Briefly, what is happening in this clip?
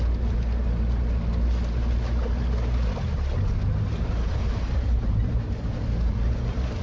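Diesel engine of a Sherp amphibious all-terrain vehicle running steadily under load while crossing water.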